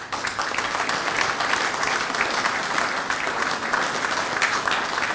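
Audience applauding: many people clapping together. It breaks out suddenly and holds steady.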